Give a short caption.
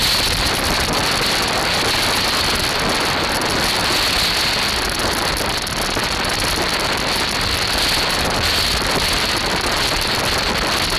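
Steady, loud wind buffeting the microphone of a camera on a moving kite buggy, mixed with the rumble of the buggy's wheels rolling over shingle, and a steady high hiss throughout.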